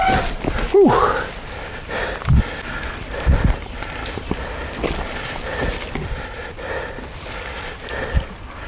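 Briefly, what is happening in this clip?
Mountain bike descending a rough, rooty dirt trail at speed: tyres rolling on mud, with irregular knocks and rattles from the chain and frame over bumps, and wind noise on the camera microphone.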